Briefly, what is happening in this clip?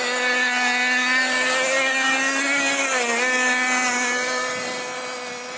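Bycmo Serie Seven 1/7-scale nitro RC car's ZX21 two-stroke glow engine running at high revs as the car drives.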